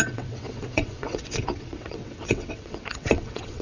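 Crunchy chewing of a lettuce salad, picked up close, with a sharp clink of a metal fork against a glass bowl just after the start and scattered crisp crunches after it.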